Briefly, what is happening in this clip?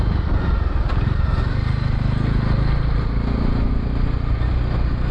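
Motorcycle being ridden on the road: a loud, steady run of engine and road noise.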